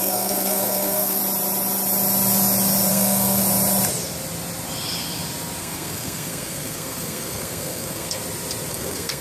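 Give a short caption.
Schaefer Model-10 capsule filling machine running with a steady electric hum and hiss.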